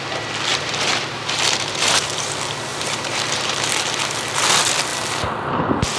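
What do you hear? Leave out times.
Clear plastic fish-shipping bags crinkling and rustling in short bursts as they are pulled open and handled.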